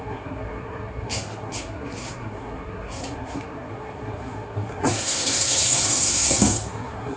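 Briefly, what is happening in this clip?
A few short scrapes of a full hollow-ground Filarmonica straight razor through lathered stubble.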